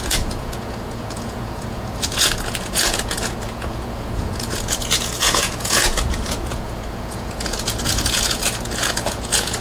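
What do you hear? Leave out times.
Plastic wrapping on sealed trading-card packaging being torn and crinkled open by hand, in scattered sharp crackles and short rustling tears that come and go.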